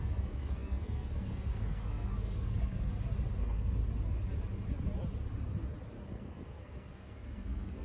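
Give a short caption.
Busy downtown street traffic: cars and buses running and passing, a steady low rumble, with passersby's voices now and then.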